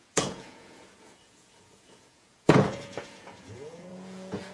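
A sharp slap under half a second in, then a lump of clay thrown down hard onto the metal head of a pottery wheel with a loud smack about two and a half seconds in. About a second later the wheel's electric motor starts, its whine rising in pitch as the wheel spins up and then holding steady.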